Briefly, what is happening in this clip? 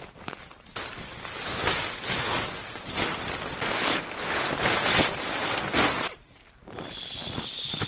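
Nylon tent fabric rustling and swishing in irregular bursts as a dome tent's rainfly and inner tent are pulled off and handled.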